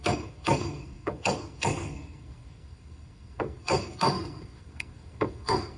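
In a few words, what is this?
dent repair tool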